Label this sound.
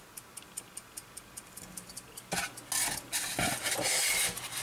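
clock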